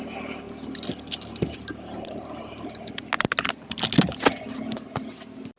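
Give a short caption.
Hand ratchet wrench clicking in irregular runs as it works a car seat's floor-rail bolt, with light metallic clinks of the tool.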